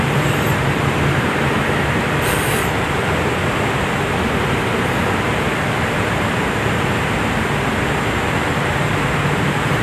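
Steady faint hiss of background noise, with two faint, brief paper rustles about a half and two and a half seconds in as pages of a small paper booklet are turned.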